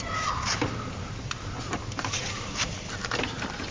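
Light, irregularly spaced clicks and taps of a small pointed hand tool working at the strut fittings of a quarter-scale model biplane.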